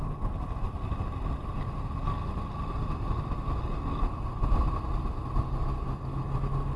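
Wind buffeting the microphone with an uneven low rumble, over a steady hum of distant road traffic.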